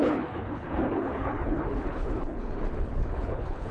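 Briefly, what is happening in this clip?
F-15 Eagle's twin jet engines running loud through a high-G turn.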